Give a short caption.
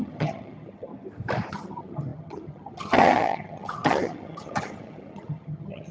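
Squash rally.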